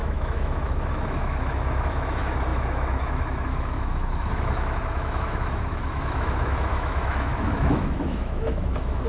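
Heavy goods vehicle's diesel engine running steadily at low speed while the lorry makes a tight turn, heard from inside the cab.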